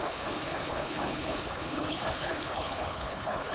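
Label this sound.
pouring water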